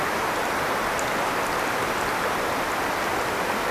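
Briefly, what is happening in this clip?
Shallow river running over a rocky riffle: a steady rush of flowing water.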